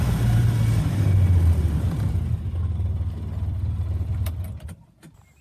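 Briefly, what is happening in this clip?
A motor vehicle engine running steadily, its pitch shifting in a few steps.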